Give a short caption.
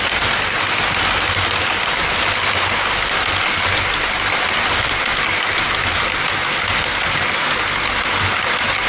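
HO-scale model trains running on KATO Unitrack.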